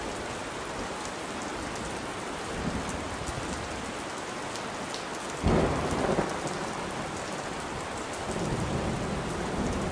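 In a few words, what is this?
rain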